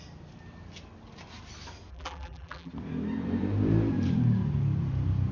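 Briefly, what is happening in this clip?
A few light scrapes of a broom and plastic dustpan.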